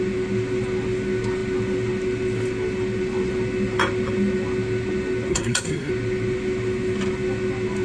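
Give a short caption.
Kitchen scissors cutting through roast chicken on a plate.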